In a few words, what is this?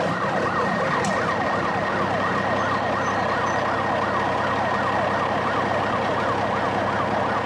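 siren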